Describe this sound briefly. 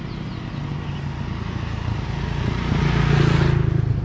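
Motor vehicles passing on the road, engine hum swelling and fading.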